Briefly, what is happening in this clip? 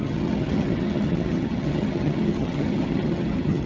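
Cabin noise of a Boeing 737-800 taxiing: a steady low rumble from its CFM56-7B engines at taxi power and the gear rolling on concrete, with a few soft bumps as the wheels cross taxiway joints.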